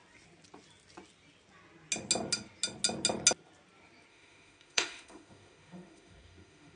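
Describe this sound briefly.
Wire whisk beating flour into wet chocolate cake batter in a glass bowl.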